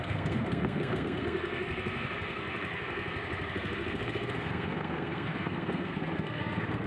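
Greaves 5 HP air-cooled single-cylinder diesel engine catching just after a rope pull and then running steadily with a fast, even diesel clatter.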